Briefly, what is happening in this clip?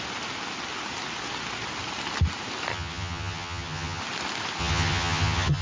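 A steady, even hiss.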